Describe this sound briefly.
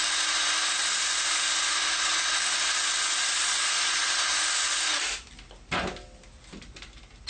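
Cordless drill spinning a sandpaper disc at low speed while a knife edge is sharpened against it: a steady motor whine.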